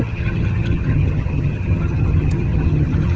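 Old pickup truck engine running steadily, a low even rumble, with wind buffeting the microphone.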